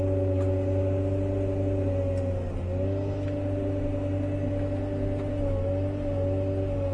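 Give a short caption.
Komatsu 320 wheel loader's diesel engine, heard from inside the cab, running steadily under load while pushing wood chips up a pile.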